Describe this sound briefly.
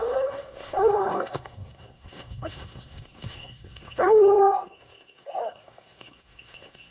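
A pack of bassets bleus (blue-ticked scent hounds) giving tongue on a scent.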